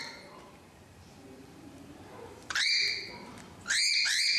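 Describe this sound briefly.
Cockatiel giving short, harsh squawks: two close together.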